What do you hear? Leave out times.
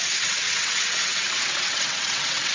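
HOn3 scale model diesel locomotive running.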